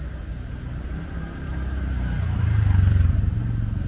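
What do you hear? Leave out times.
A motor vehicle passes close by on a busy street.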